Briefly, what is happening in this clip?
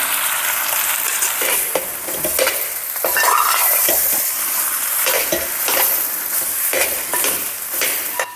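Wooden spatula stirring and mashing boiled potato into onions frying in a pan, over a steady sizzle, with frequent short knocks and scrapes of the spatula against the pan.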